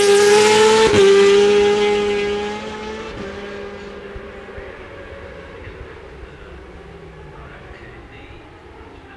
Jacksons Ln, Scarborough, UK - gold cup 2022 ... 600s practice ...
the steve henshaw gold cup 2022 ... 600s practice group one then group two ... dpa 4060s clipped to bag to zoom h5 ...